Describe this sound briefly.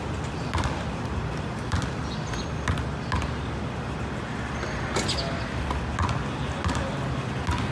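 A basketball bouncing on an asphalt court: a few bounces coming closer together as the ball settles after a shot.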